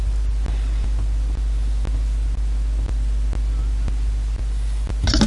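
Steady low electrical hum in the recording, with faint ticks about twice a second and a short louder burst of sound near the end.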